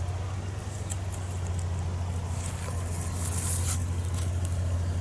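A steady low hum with light rustling and small clicks, as leaves of a rose bush brush close to the microphone. The rustling is strongest about three to four seconds in.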